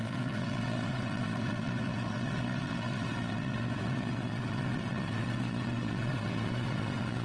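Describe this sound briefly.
Claas Dominator combine harvester, rebuilt for pumpkin threshing, running steadily while its auger unloads pumpkin seeds into a trailer, with the tractor's engine running alongside.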